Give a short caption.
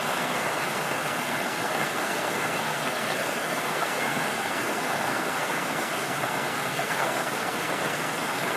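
Forest stream rushing, a steady unbroken water noise without distinct splashes.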